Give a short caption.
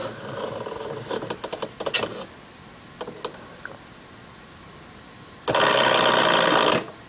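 Rotary telephone dial being wound and released.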